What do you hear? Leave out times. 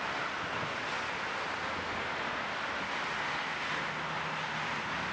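Dense multi-lane highway traffic running steadily: an even, continuous wash of tyre and engine noise.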